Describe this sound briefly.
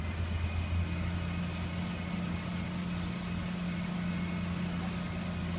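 Caterpillar 725 articulated dump truck's diesel engine running under way, heard from inside the cab.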